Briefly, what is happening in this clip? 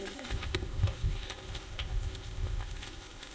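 Salt-coated mullet and shrimp sizzling and crackling on a charcoal grill, with sharp clicks of metal tongs against the wire grate.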